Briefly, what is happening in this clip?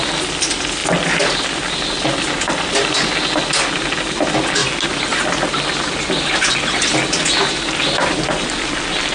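Packaging rustled and crinkled as a tteokbokki kit is unpacked.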